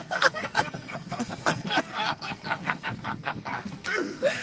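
People laughing hard in quick, breathy ha-ha pulses, several a second.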